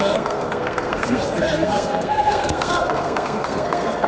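Men's voices calling out, with scattered short slaps and footfalls from two wrestlers hand-fighting on the mat.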